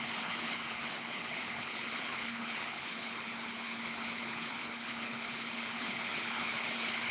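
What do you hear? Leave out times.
ENZ Bulldozer sewer jetting nozzle firing high-pressure water jets backward, a steady loud hiss of spray. Under it, a jetting rig's engine and pump run steadily with a low hum.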